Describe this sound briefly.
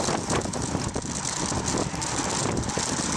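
Wind buffeting the microphone of a bike-mounted camera on a fast road-bike descent, with rattles and knocks from the bouncing homemade mount.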